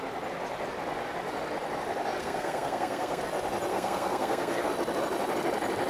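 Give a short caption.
Large-scale model train rolling on the track.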